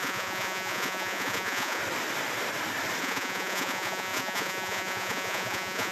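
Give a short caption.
Heavy rain falling hard on a corrugated sheet-metal roof and pouring off its edges, a steady, unbroken rush of water.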